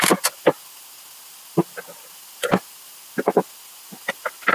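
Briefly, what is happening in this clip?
Plastic blower adapter housing being fitted onto an angle grinder by hand: a string of short plastic clicks and knocks.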